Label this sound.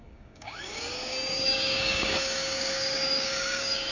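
vacuum cleaner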